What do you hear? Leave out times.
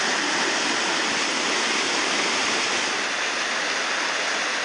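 Steady rush of water from a waterfall and its stream.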